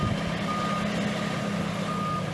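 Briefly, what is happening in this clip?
The Caterpillar C12 inline-six turbo diesel of a Freightliner FLD120 semi truck running.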